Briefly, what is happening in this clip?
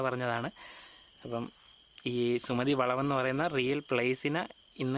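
Night insects chirping.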